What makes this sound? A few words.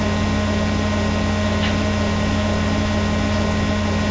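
electrical hum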